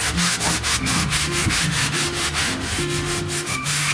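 A tightly woven cloth rubbed by hand in quick circles over an old oak door, buffing off a wax finish, with several rubbing strokes a second.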